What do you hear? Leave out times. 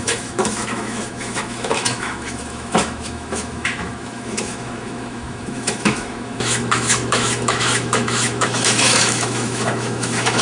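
Cardboard box crackling and tapping irregularly as a cat bites and rubs its head against a loose flap.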